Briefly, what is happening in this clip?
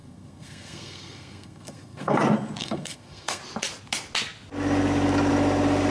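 Wooden boards clunking and knocking as they are handled and stacked on a sawmill bed.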